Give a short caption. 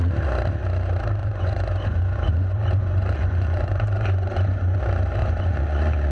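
Enduro motorcycle engine running under way.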